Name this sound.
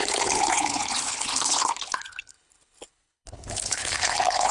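water pouring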